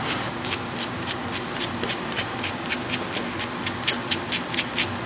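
A nail buffer block rasping back and forth across a fingernail in quick, even strokes, several a second, filing down the nail surface to prepare it for an acrylic overlay.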